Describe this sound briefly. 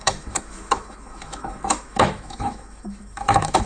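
Rubber loom bands and a plastic band loom being handled up close: irregular clusters of light plastic clicks and taps as the finished band design is worked off the loom's pins by hand.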